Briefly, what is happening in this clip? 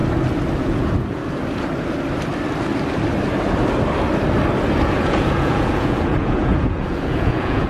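Jet engines of a twin-engine widebody airliner on landing approach.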